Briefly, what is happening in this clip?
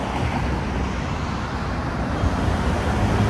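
Street traffic.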